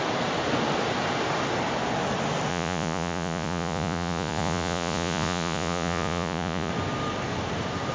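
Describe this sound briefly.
Steady rushing splash of the Rainbow Pool's fountain jets falling into the pool.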